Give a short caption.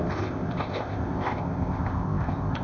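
Footsteps on a grass lawn, with steady rustling noise from a handheld camera being carried while walking.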